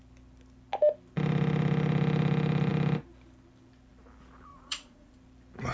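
DMR handheld radio keyed up for a hotspot bit-error-rate calibration: a short beep, then a buzzing tone for nearly two seconds, and a brief rising chirp near the end.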